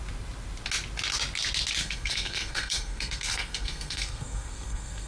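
Pokémon booster pack's foil wrapper crinkling and crackling as it is torn open by hand, a quick run of sharp crackles from about a second in until about four seconds in.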